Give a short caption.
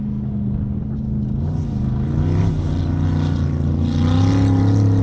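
Engines of Ultra 4 off-road race cars running as the cars drive past one after another, rising and falling in pitch as they rev up and ease off.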